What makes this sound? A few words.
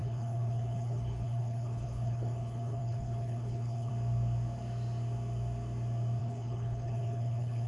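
hum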